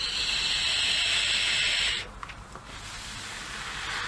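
A steady hiss lasting about two seconds as a vape is drawn on: air pulled through the Captain X3S sub-ohm tank's airflow while the coil fires, on an iJoy Diamond PD270 box mod. It stops suddenly, and a faint exhale follows near the end.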